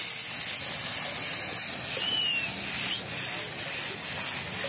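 Steady, loud sizzling of red sauce hitting the hot oil in a wok of frying momos, throwing up steam.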